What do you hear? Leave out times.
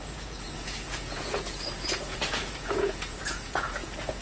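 Leaves rustling and twigs and fruit stems snapping as fruit is picked by hand in a tree.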